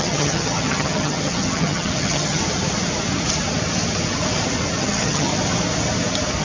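Steady low rumble with an even hiss above it, unchanging throughout: outdoor background noise with no distinct event.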